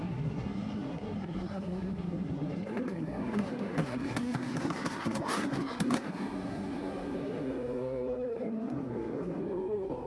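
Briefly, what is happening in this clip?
Lamborghini Aventador V12 engines accelerating hard.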